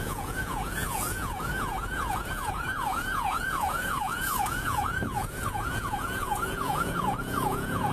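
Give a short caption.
Police car siren heard from inside the patrol car's cabin during a pursuit.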